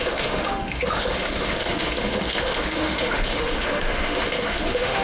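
Kitchen tap water running into a sink, with many quick scraping clicks as the last scales are scraped off a fish.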